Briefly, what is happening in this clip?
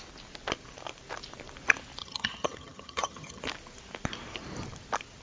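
Close-miked eating: chewing and biting with wet mouth clicks, and wooden chopsticks and a spoon tapping a bowl and a can.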